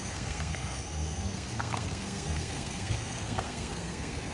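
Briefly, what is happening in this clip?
Steady outdoor noise of fountain jets splashing into a pool, mixed with road traffic and wind on the microphone.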